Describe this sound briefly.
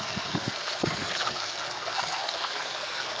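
Garden pond water running and trickling steadily.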